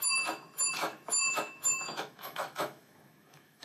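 Pinball match unit on a 1972 Williams Honey being stepped round by hand, its wiper fingers clicking from position to position over the contact board: a run of sharp metallic clicks, about three a second, with a bell-like ring over the first two seconds, then a few fainter clicks near the end.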